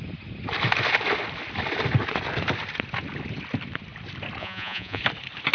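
Water splashing and dripping off a cast net as it is hauled up out of the river with fish caught in the mesh. The splashing starts about half a second in and goes on as a dense patter of many small splashes and drips.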